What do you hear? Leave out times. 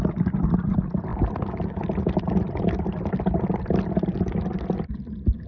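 Water sloshing and gurgling around a phone sealed in a waterproof case, picked up by the phone's own microphone through the case as it is moved about in and out of a sink of water.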